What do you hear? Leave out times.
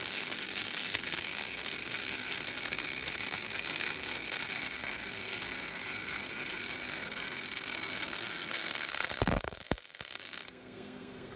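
MIG welding arc on thin rusty steel plate.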